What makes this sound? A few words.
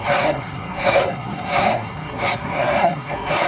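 metal file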